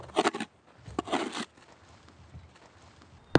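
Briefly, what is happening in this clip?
Short-handled spade striking and chopping into packed soil.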